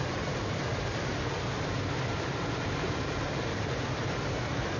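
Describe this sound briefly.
Small forest waterfall pouring over rock into a stony pool: a steady rushing splash of falling water.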